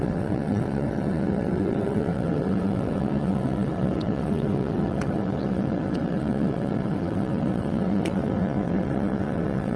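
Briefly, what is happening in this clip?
Steady drone inside a bus cabin: a constant engine hum with road and ventilation noise, and a few faint clicks.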